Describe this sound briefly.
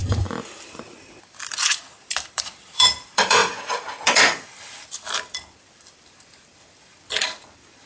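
Kitchen handling sounds: a spoon scraping and tapping against a ceramic bowl of walnut paste.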